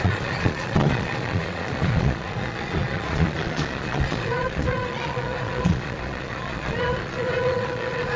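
Small electric kiddie ride train rolling along its track: a steady rumble with irregular knocks and rattles from the cars. From about halfway, a thin steady whine comes and goes several times.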